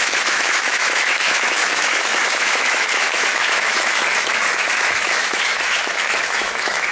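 Audience applauding, a dense clapping that starts abruptly and falls away near the end.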